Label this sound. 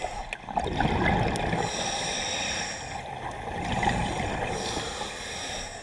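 scuba regulator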